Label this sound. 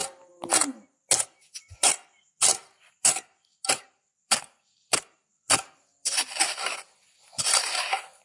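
digging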